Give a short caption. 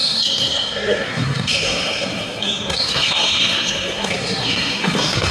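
Indoor handball play: the ball bouncing on the court, sneakers squeaking and players calling out. It all echoes around a large sports hall.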